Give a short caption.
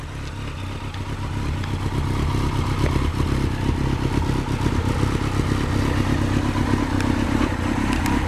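Yamaha XJR1300's air-cooled inline-four engine idling steadily through an aftermarket Akrapovic slip-on muffler.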